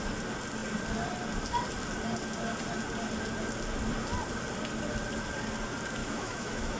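Heavy rain pouring down and splashing onto a water-covered street, a steady even hiss of the downpour.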